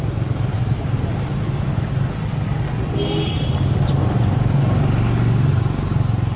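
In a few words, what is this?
vehicle engine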